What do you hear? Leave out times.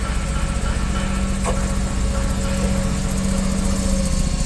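Keihan 6000-series electric train arriving slowly at a station platform. A steady low hum grows louder as it draws alongside.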